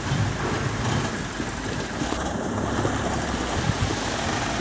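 Mitsubishi Fuso light dump truck's diesel engine running at low revs with a steady rumble as the truck moves slowly along a dirt track.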